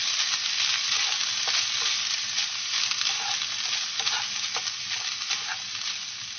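Chicken, pasta and peas sizzling in a frying pan while a utensil stirs them, with scattered light clicks and scrapes of the utensil against the pan. The sizzle eases slightly toward the end.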